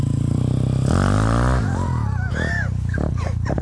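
YCF Bigy pit bike's single-cylinder four-stroke engine running as the bike pulls away, revving up briefly about a second in and then settling. Short high calls sound over it in the second half.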